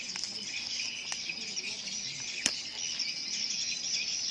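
Steady high-pitched chorus of insects, with a few sharp clicks as the prawn is handled, the loudest near the middle.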